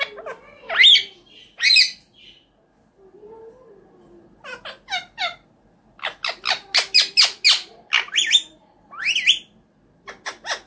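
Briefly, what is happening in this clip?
Indian ringneck parakeet calling.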